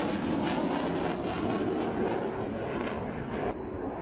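Jet aircraft flying past low: a loud, steady rush of jet noise, whose hiss thins out suddenly near the end.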